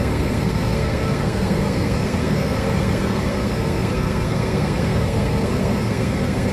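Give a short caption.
SRT CDA5B1 diesel-electric locomotive no. 5220 idling at a standstill while its engine warms up: a steady low engine rumble with a constant hum over it.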